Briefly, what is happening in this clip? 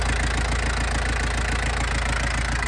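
Yanmar FX32D compact tractor's 32 hp four-cylinder diesel engine idling steadily.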